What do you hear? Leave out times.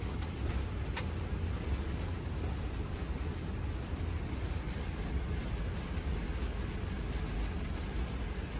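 Steady low rumble in a Boeing 777's cockpit as the airliner rolls out on the runway after touchdown: wheel and engine noise.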